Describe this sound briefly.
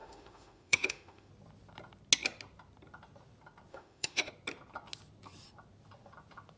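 Metal hand tools working on a motorcycle ignition flywheel nut.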